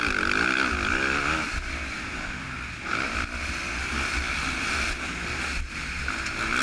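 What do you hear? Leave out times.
Yamaha motocross bike engine revving up and down as the rider accelerates and rolls off through the track, heard from on the bike with heavy wind rumble on the microphone.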